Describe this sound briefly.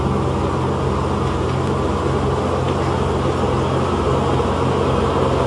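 Steady low rumble with a deep hum beneath it and a light hiss on top, unchanging throughout.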